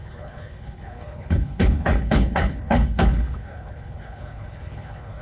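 Corded electric trimmer humming steadily as it trims a mustache. A quick run of about seven knocks, the loudest sound, comes between roughly one and three seconds in.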